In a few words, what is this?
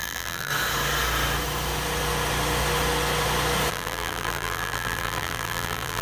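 belt grinder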